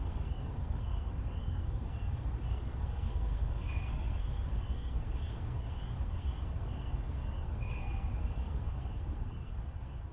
room window, Gojo Guest House Annex, Kyoto - at 20:00, every night
every night, percussionist sounding the streets around, he says it is for good luck